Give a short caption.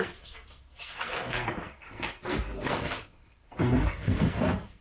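Irregular knocks, thuds and clatters of a plastic garden dump-cart bin and its steel frame being flipped over and handled on a concrete floor, with a voice now and then.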